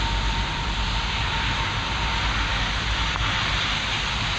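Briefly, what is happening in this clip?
A vehicle passing.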